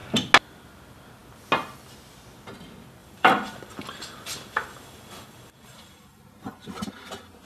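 Hinged wooden clamping table and its clamps being handled as the table is tilted: a sharp clack a little under half a second in, then a few scattered knocks and light clicks of wood and metal.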